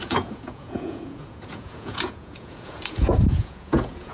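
Scattered clicks and light knocks of things being handled on a workbench, with a louder, dull thump about three seconds in and a sharp knock just after.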